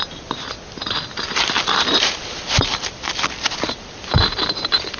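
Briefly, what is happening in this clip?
Pale firebricks being stood on end in a ring on soil, clinking and knocking against one another, with scraping and rustling from gloved hands and earth.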